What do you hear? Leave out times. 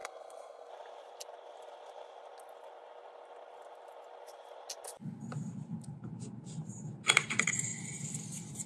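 Hands unscrewing and sliding a carbon-fibre barrel shroud off an air rifle.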